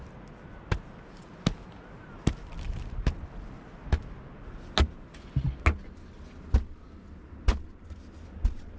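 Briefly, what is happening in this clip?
Steady pounding of a hand tool packing mud and stones into a dry-stone wall.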